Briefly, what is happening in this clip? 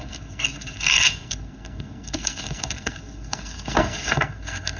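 Trading card blister pack being torn and peeled open by hand. Short crinkles, rips and clicks come in scattered bursts with quiet gaps between, as a pack that won't peel apart cleanly is worked open.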